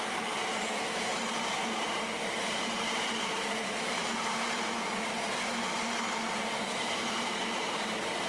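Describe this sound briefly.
Class 345 Aventra electric multiple unit running through the station.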